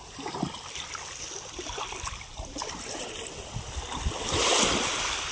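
Small waves lapping and splashing in shallow water at the shore, with a louder wash of surf swelling and fading about four and a half seconds in.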